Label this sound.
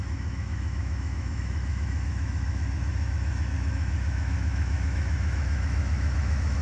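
diesel locomotive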